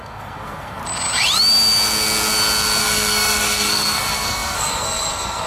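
A small electric RC aerobatic plane's motor and propeller spin up to a high, steady whine about a second in, ready for a hand launch. Its pitch dips slightly near the end as the plane is thrown.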